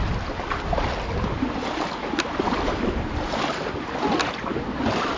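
Seaside ambience: wind buffeting the microphone over the wash of sea waves, with two sharp clicks about two seconds apart.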